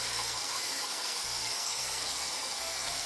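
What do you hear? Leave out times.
Hot air brush (Cecotec Bamba CeramicCare SuperSonic) running, its fan blowing a steady hiss of hot air through the hair.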